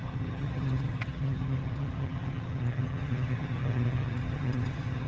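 Ember generator running, casting a shower of burning firebrands: a steady low machine hum over a constant rushing hiss, with a faint tick about a second in.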